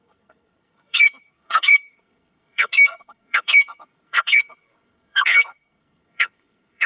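Grey francolin calling: a rapid series of loud, shrill call notes starting about half a second in, some in close pairs, roughly one a second.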